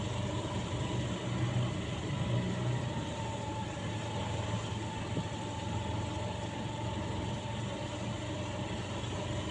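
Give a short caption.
Motorcycle engine of a tricycle running steadily, heard from inside its sidecar, over a steady wash of rain and wet-road noise.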